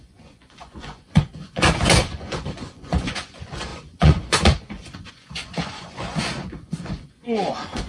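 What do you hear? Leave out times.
Black plastic storage crates being handled and stacked: a series of sharp plastic knocks and clatters.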